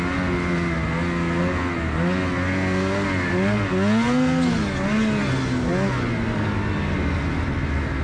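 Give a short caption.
Snowmobile engine running under way, its pitch rising and falling again and again as the throttle is worked.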